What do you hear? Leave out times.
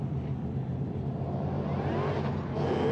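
Car engines idling with a steady low rumble.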